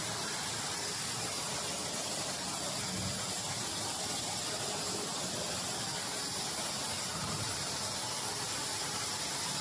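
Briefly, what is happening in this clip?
Steady hiss of a hot melt adhesive film extrusion and winding line running.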